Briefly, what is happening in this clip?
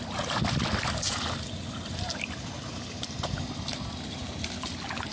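River water sloshing and splashing around a person wading and hauling in a cast net.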